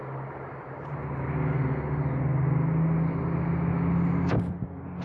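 A car speeding along the street below: its engine grows louder and rises a little in pitch for a few seconds, then fades. Past the middle there is one sharp click, followed by two fainter ticks.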